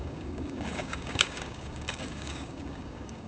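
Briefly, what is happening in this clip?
Dry dead branches and wood cracking and knocking as they are handled on a fallen log, with rustling of twigs: scattered sharp cracks.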